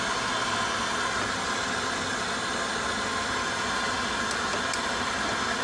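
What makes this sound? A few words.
gas torch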